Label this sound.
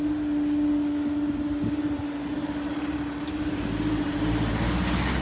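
level crossing barrier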